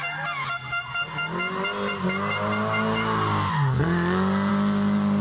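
Lada saloon rally car's engine running hard at high revs as the car climbs past close by. The pitch drops sharply just before four seconds in, as at a gear change or lift, then holds high and steady as it pulls away.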